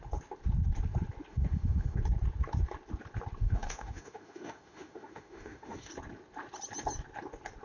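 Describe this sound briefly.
Rain dripping and pattering around a sunflower-seed feeder while small birds peck and rustle in the seeds, giving irregular sharp ticks and clicks.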